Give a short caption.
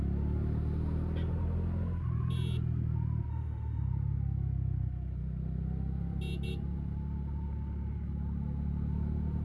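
Bajaj Dominar 400's single-cylinder engine running as the motorcycle is ridden at low speed on a winding road, its note rising and falling with the throttle.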